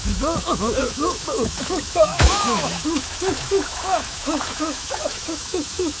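Steady heavy rain, with a man's voice over it in short, repeated anguished cries or sobs, two or three a second. A sharp thud comes about two seconds in.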